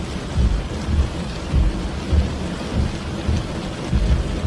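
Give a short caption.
Steady heavy rainfall, with a deep rumble that swells and fades underneath.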